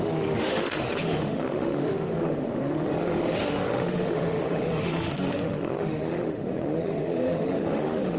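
Several motocross dirt bikes racing on the track, their engines revving up and down and overlapping, with a few sharp ticks.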